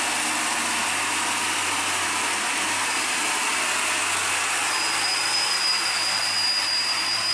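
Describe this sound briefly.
Heavy rain hissing steadily on the road.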